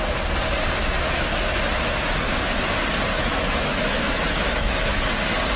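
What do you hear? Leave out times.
Rollover car wash gantry travelling over a car, a steady rushing hiss of spraying water over the hum of its machinery.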